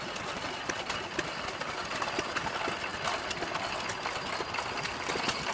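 Several antique hit-and-miss stationary gas engines running together, giving a continuous clatter of uneven clicks and pops from their firing and valve gear.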